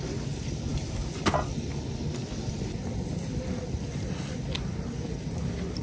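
Steady low outdoor rumble, with one sharp click about one and a half seconds in and a few faint ticks.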